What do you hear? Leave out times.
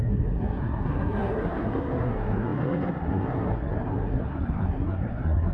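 Loud wind rushing over a helmet-mounted camera's microphone in fast speed-flying flight.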